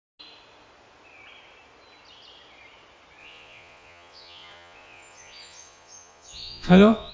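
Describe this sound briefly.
Birds chirping and calling in the background, faint, with many short high calls over a quiet outdoor haze.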